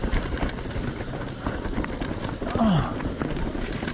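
Trek Fuel EX 7 full-suspension mountain bike rolling over a rocky trail: tyre noise on rock under a steady clatter of many small knocks and rattles from chain and frame.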